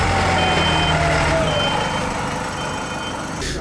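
City bus with a MAN 6.8-litre diesel engine running, while its reversing alarm beeps about once a second, each beep about half a second long. A whine slowly falls in pitch, and the engine fades toward the end.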